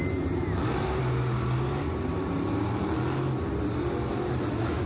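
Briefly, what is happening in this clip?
Monster truck supercharged V8 engines revving again and again.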